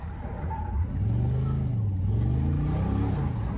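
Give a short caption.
LS-swapped Camaro Z28's V8 engine running under throttle.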